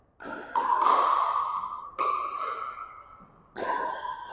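Pickleball paddles hitting the hollow plastic ball in a rally: a few sharp pops about a second and a half apart, each ringing and echoing in the gym.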